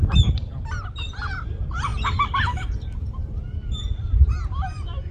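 A flock of gulls calling: many short, arching cries overlapping one another, busiest about one and a half seconds in and again near the end.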